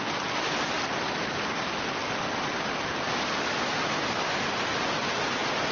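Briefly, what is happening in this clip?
Steady rain hissing on rainforest foliage, with a few faint scattered ticks of drops.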